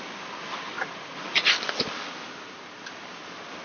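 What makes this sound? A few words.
rifle handling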